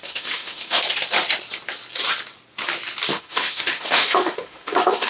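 Wrapping paper from a mail package crinkling in irregular bursts as it is handled.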